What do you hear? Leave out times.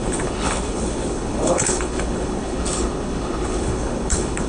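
A cardboard box and a fabric tripod bag holding an aluminium tripod being handled on a desk: scattered light taps and knocks.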